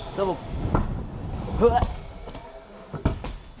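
Scooter wheels rolling over a skatelite-sheeted wooden pump track, the rolling noise fading as the rider slows, with one sharp clack a little after three seconds in. A man's voice calls out over it.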